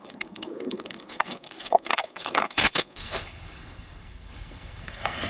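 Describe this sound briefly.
Metal pick scraping and picking carbon out of a snowmobile's APV power valve: a run of small scratches and clicks.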